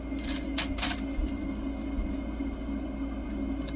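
Two sharp clicks about a second in as a strand of PLA 3D-printer filament is handled, pulled and bent between the fingers, over a faint steady hum.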